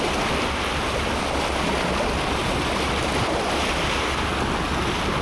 Praia Henriqueta Catarina - R. da Alegria, 18 - Lot. Nova Itaparica, Itaparica - BA, 44460-000, Brasilien - low tide
Gently rolling waves on the beach at low tide.